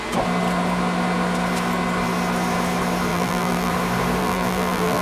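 Milling machine spindle running with a countersink cutting into a steel block. About half a second in, the hum changes pitch and gets louder, then holds steady while the cut goes on.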